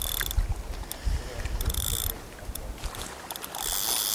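Carp fishing reel buzzing in three short mechanical bursts, each under a second, while a hooked black carp is played close to the bank.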